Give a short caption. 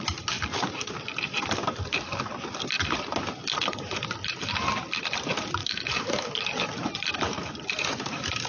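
Footsteps in flip-flops on a bamboo-slat boardwalk.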